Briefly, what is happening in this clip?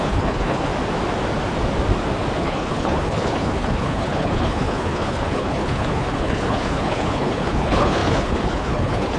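Waterfall pouring steadily: a dense, even rush of falling water close to the microphone.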